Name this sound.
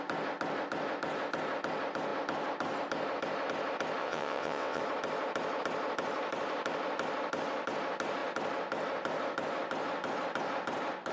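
mallet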